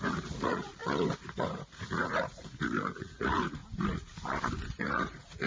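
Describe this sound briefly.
Two male leopards fighting at close quarters.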